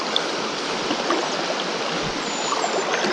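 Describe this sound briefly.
Shallow river current running over a gravel bed, a steady rushing wash of water.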